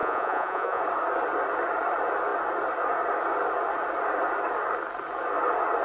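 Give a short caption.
Yaesu FT-450 HF transceiver receiving in upper sideband on 27.540 MHz.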